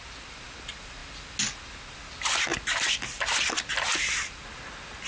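A casino chip clicks down onto the felt, then playing cards are slid out of a dealing shoe and dealt onto the felt blackjack table: a run of short scraping swishes about halfway through, with a single click near the end.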